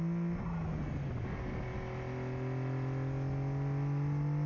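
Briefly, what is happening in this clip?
Turbocharged Honda Beat's three-cylinder MTREC engine pulling under load, its pitch rising steadily.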